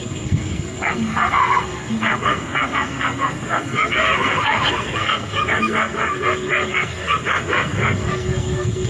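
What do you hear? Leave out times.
A group of dogs barking in repeated bursts, with quieter stretches in between.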